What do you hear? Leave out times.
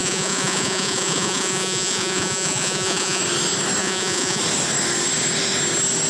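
Air Force One, a Boeing VC-25A (747) with four turbofan engines, taxiing at low thrust. It makes a steady jet rush with a constant high whine over it.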